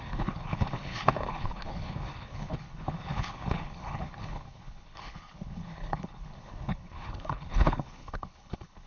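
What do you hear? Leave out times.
Wind buffeting the camera's microphone in an uneven low rumble, with scattered splashes and knocks from kayak paddle strokes in the water.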